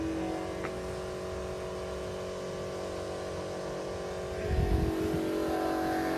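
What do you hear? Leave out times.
A large engine running steadily with a strong, even hum.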